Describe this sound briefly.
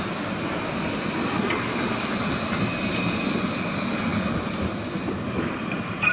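Alstom Citadis low-floor tram running on street track, a steady rolling rumble with high-pitched wheel squeal on the curved rails.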